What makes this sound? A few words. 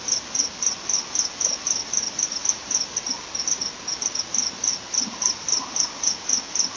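cricket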